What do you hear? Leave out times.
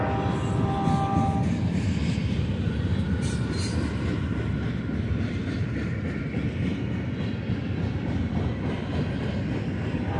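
A freight train's cars roll past close by: steady rumble and clatter of steel wheels on rail.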